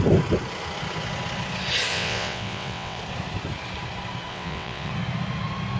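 Steady low engine rumble from traffic on the airfield, from an airport service truck and a taxiing jet airliner. There are a few low thumps at the start and a short hiss about one and a half seconds in.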